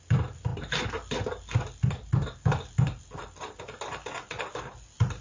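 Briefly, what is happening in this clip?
Handheld electric milk frother whipping homemade hand cream in a small glass jar.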